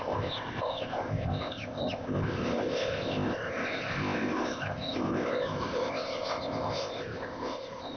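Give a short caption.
A flock of free-range chickens clucking while they forage, with many short, high, falling chirps among the clucks.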